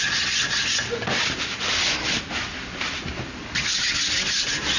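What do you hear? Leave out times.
Hand wiping an inked copper etching plate: the bare hand rubs over the metal in repeated strokes, coming in bursts with short pauses. This is the wipe that clears surface ink and leaves ink in the etched lines before printing.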